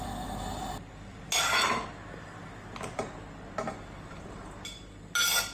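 Chopped vegetables (grated carrot, diced capsicum, chopped cabbage) tipped from a plate into a stainless steel bowl: three short bursts of clatter and rustle as they land and the plate knocks the bowl, with a few small ticks between. A steady sizzle from breadcrumbs frying in a pan cuts off about a second in.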